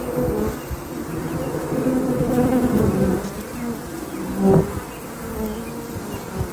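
Honey bees buzzing at a hive entrance: many wingbeats overlap into a hum that rises and falls as bees fly in and out, with one louder buzz about four and a half seconds in.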